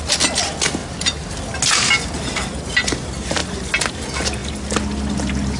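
Scattered light clicks and knocks over a faint low hum.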